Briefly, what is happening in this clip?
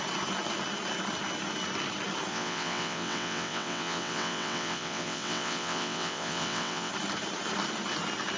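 Cordless drill spinning the burr of a Hario hand coffee mill, grinding coffee beans with a steady whir and a constant high whine.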